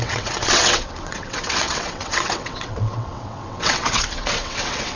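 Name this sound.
card pack wrapper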